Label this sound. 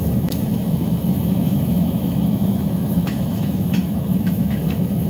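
forge, hammer and anvil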